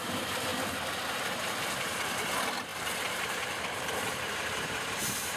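Off-road trial truck's engine running hard as the eight-wheeled truck crawls and tilts through a steep gully, a steady heavy noise.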